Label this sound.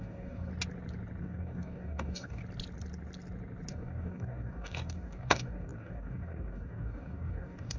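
boat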